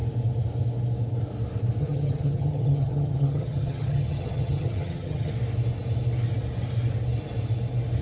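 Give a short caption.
Iwata airbrush spraying white paint through a stencil onto a crankbait blank.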